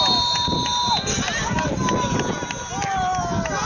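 Spectators at a football ground shouting and calling out, with some long held shouts, over a loud low rumble of crowd and open-air noise as a free kick is struck.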